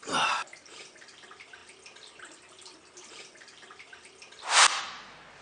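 Water splashing and dripping as a man washes his face with his hands, with a short splash just after the start and one loud sudden burst about five seconds in.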